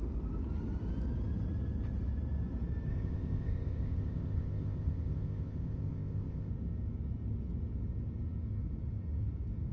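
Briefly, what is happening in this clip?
Boeing 737-800's CFM56-7B jet engines spooling up to takeoff thrust, heard inside the cabin.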